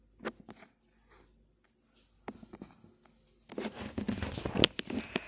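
Close handling noise: a few scattered clicks, then about two seconds of rustling and crackling with sharper clicks near the end, as a hand fumbles with the small fan's thin cord and fitting.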